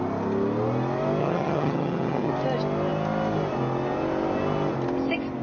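Ford F-150 pickup's engine under full-throttle acceleration in a 0–60 mph run. Its pitch climbs, drops back at upshifts about one and a half and three and a half seconds in, and climbs again.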